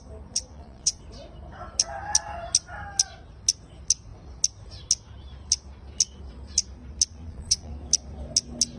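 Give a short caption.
Caged kemade kepala merah calling without pause.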